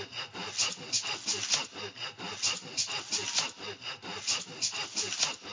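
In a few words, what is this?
scraping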